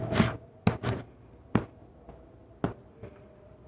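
Fingers brushing and pressing the flip sequins on a Rainbocorns toy: a short rustle near the start, then a few sharp taps spread over the next two seconds.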